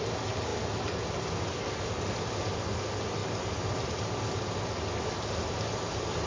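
Automatic khanom jeen (Thai rice noodle) making machine running: a steady motor hum under a constant rushing noise, unchanging throughout.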